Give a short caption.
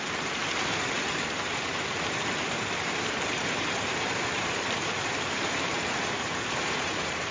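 Heavy rain pouring steadily, a dense, even hiss of drops on pavement and surfaces.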